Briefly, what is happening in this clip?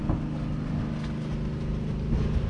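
Diesel tractor engine idling steadily, with wind buffeting the microphone.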